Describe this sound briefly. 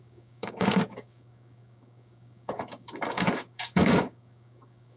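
Plastic action figures clattering and knocking as they are handled and set down.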